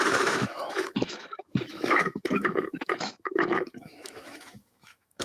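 A person drinking from a cup close to the microphone: irregular sips and swallowing gulps with small wet mouth clicks.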